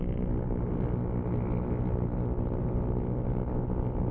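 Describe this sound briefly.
Honda CG Fan 150's single-cylinder four-stroke engine, fitted with a Torbal Racing aftermarket exhaust, running steadily under way.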